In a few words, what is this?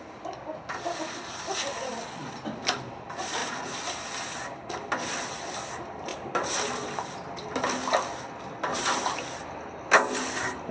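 scraper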